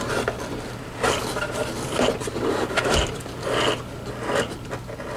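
Light clicks and knocks of hard plastic as the brush roll of a Bissell PowerGlide Pet upright vacuum, with a new, tight drive belt, is handled and set in the vacuum's base. A handful of separate small knocks, the sharpest about two seconds in.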